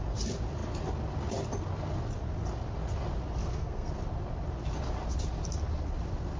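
A few sharp metal clicks as a test-lamp probe and an alternator rectifier plate are handled, the loudest about one and a half seconds in, over a steady low background rumble.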